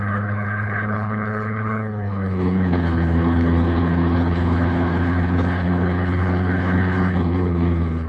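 Old moped's engine running under way, its pitch falling about two seconds in as it eases off, then holding steady, with another dip near the end.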